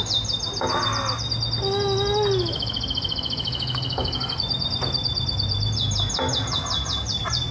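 A songbird singing a long, high, fast trill of rapidly repeated notes, shifting pitch a few times, with only brief pauses.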